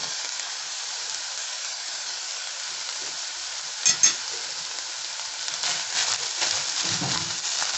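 Minced beef, onions, garlic and cumin seeds sizzling steadily in hot oil in a pan over high heat. There are two sharp clicks a little under halfway, and in the last few seconds a spatula stirs and scrapes through the mix.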